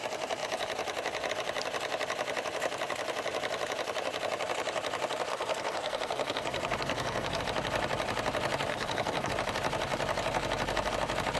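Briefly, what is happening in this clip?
1925 Bing 1019/1 toy live-steam engine running fast, with a rapid, steady chuffing and clatter from its small cylinder and flywheel.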